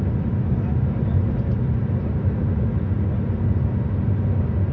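Steady, deep drone of tyre and engine noise from a car travelling at speed, heard from inside the car.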